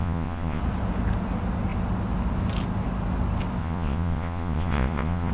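Steady low rumble of city background noise, most likely traffic, with a constant low hum under it. A few faint clicks come about four and a half seconds in.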